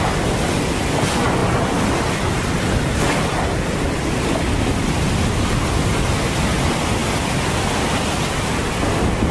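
Steady storm ambience: a dense, even hiss of heavy rain and wind, with two brief swells about a second in and again about three seconds in.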